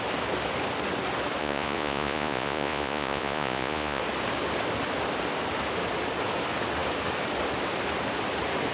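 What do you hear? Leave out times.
Water rushing steadily in a small ditch, churning past a concrete edge: an even, unbroken rushing sound.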